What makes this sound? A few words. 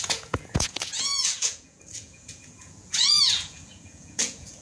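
kitten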